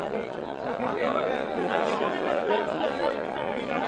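Overlapping chatter of many voices talking at once, with no single speaker standing out.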